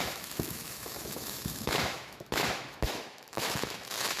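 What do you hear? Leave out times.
Aerial fireworks going off.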